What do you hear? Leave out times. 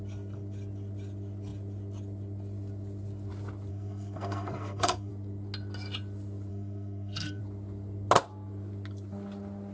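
Scattered sharp metallic clicks and clinks as steel engine parts and hand tools are handled and set down while a motorcycle cylinder head is being dismantled, over a steady low hum.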